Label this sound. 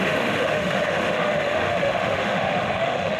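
helicopter, rifle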